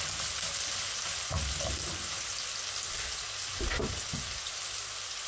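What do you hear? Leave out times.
Chopped garlic and spring onion stems sizzling steadily in hot oil in a wok while being stirred, with a few soft knocks and scrapes of the spatula against the pan.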